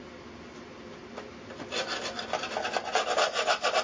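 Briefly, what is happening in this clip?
A hand scraper scraping rust and loose scale off the rusted top of a metal electrical box, in spells of rapid strokes with short pauses between. This is the surface being cleaned back so that a two-part filler compound will bond.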